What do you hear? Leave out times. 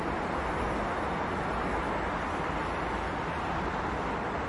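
Steady city road traffic: a continuous hiss and rumble of many cars passing.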